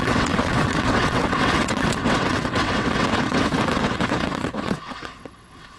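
Ground fountain firework spraying sparks: a steady hiss dotted with sharp crackling pops, which dies away about four and a half seconds in.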